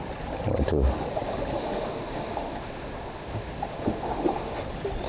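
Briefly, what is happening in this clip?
Low, steady rushing of a fast river current around a small boat, with a few scattered knocks.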